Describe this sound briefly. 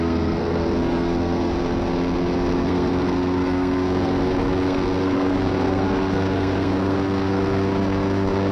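Motorcycle engine running at a steady cruising speed, with heavy wind and road noise, loud on the bike-mounted camera's microphone. The engine note holds nearly level.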